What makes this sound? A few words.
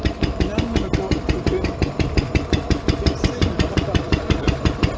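car engine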